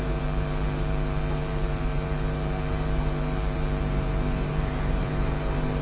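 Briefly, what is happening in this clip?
Steady electrical mains hum.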